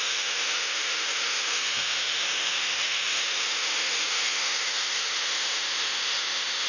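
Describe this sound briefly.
Angle grinder running steadily with a slightly wavering motor whine, its disc grinding and smoothing the edge of an aluminium knife blank.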